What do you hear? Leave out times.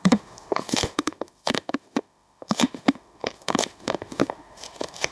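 Handling noise from a smartphone being turned around and repositioned: a string of sharp clicks and knocks against the phone.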